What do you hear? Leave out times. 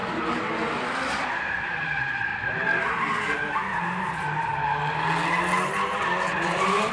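Subaru drift cars sliding, their engines revving hard and the note rising and falling, over continuous tyre squeal and skidding.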